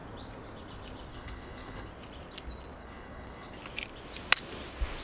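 Small clear plastic tackle container being handled and opened with the fingers: scattered faint ticks and rustles, a sharp click about four and a half seconds in and a louder double click near the end, over a steady outdoor background hiss.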